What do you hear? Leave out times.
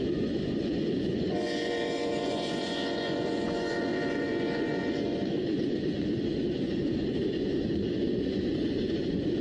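A train passing close by with a steady, loud rumble that lasts the whole stretch.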